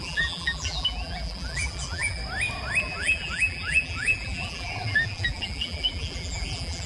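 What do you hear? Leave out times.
Birds chirping, several times breaking into quick runs of short rising notes, over a steady high-pitched drone of insects.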